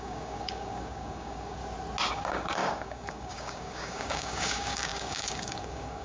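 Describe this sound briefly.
Handling noise from unboxing a stethoscope kit: scattered sharp clicks and taps and short rustles of plastic and cardboard.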